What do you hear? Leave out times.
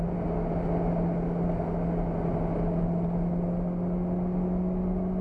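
Car engine heard from inside the cabin under hard acceleration, its note climbing slowly.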